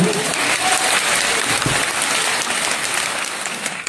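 Theatre audience applauding at the end of a performance, a dense clapping that eases off slightly toward the end.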